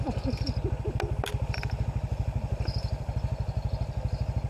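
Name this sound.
motorcycle engine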